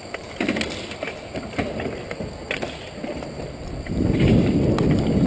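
Wind rushing over a helmet camera's microphone and skating noise as a hockey player skates, with a few stick clicks. It grows loudest about three and a half seconds in as he picks up speed.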